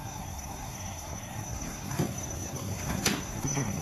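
Suitcase wheels rolling along a jet bridge floor with footsteps, over a steady low rumble and a thin high whine; two sharp clacks about two and three seconds in.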